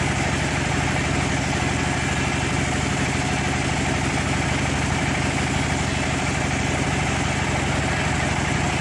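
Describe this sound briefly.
Band sawmill running steadily, its blade cutting lengthwise through a log: a continuous machine drone mixed with sawing noise.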